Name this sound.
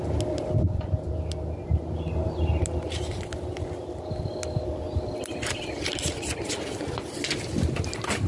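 engine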